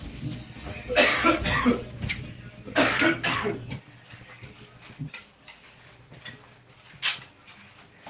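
A person coughing in two rough bursts, about half a second in and again about two and a half seconds in, with one short sharp cough near the end.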